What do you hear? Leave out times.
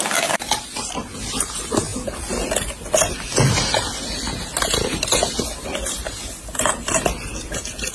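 Golden retriever crunching a raw carrot: quick, irregular crunches.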